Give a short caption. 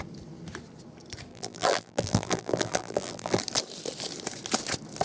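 Plastic shrink-wrap being cut and torn off a sealed 2011-12 Fleer Retro basketball trading-card box, with crinkling plastic and many irregular short rustles and snaps as the box is opened and its card packs are handled.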